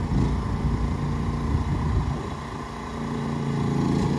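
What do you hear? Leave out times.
Small engine of an AGROTK YSRT14 mini tracked skid steer running while the machine is driven, its note rising and falling with throttle and load.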